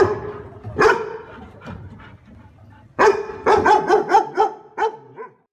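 Dog barking: two sharp barks in the first second or so, then a quick run of high yaps from about three seconds in that stops shortly before the end.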